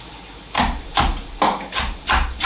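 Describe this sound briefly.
Chef's knife chopping red pepper on an end-grain wooden cutting board.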